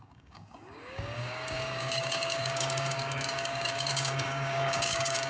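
Ladybug-shaped mini desk vacuum switched on: its motor whine rises about half a second in and then holds steady as it sucks up small die-cut paper scraps, with scattered clicks.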